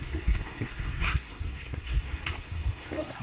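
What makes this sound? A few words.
footsteps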